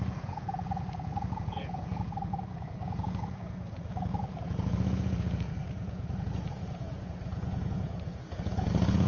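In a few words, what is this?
motorcycle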